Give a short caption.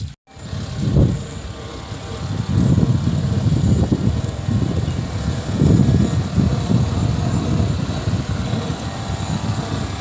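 HMT tractor's diesel engine running as it approaches, a low uneven rumble.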